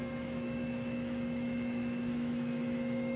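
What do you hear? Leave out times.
Steady machine hum holding a few fixed pitches.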